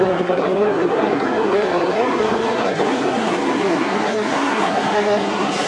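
Dirt-track race trucks running flat out around the oval, a loud, steady engine drone. Near the end it turns brighter and harsher as a truck goes by closer.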